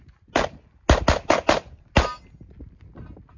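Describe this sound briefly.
CZ Shadow 2 9mm pistol fired rapidly in quick pairs and short strings of shots, about sixteen in all.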